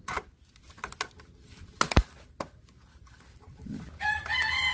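Scattered plastic clicks and knocks as a wall-switch cover plate is fitted and snapped onto its box, the sharpest about two seconds in. About four seconds in, a long, wavering pitched call comes in behind for about a second and a half.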